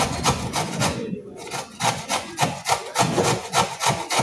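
Carrot being grated on a metal box cheese grater: quick, even rasping strokes, about five a second, with a brief pause just over a second in.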